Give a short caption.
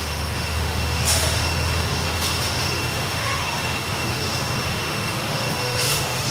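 Steady outdoor ambience: a low rumble and hum with a faint steady high whine.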